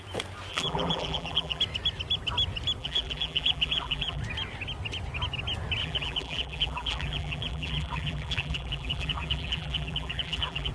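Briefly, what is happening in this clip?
Waterbirds calling in a long run of rapid, high chattering calls.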